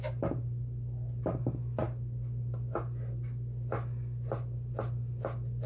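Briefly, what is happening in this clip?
Kitchen knife slicing garlic cloves on a wooden cutting board.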